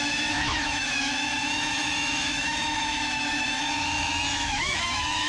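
Small FPV quadcopter's motors and propellers whining at a fairly steady pitch, then wobbling up and down in pitch from about four and a half seconds in as the throttle changes.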